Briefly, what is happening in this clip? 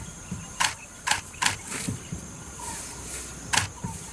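Wild Asian elephant feeding on a bush: scattered sharp snaps of twigs breaking and rustling of leaves, about ten in all.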